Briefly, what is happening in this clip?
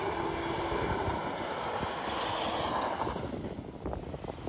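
Toyota Mark X 250G's V6 engine revving hard as the car drifts on gravel, its pitch holding and changing as the throttle is worked, with wind noise on the microphone.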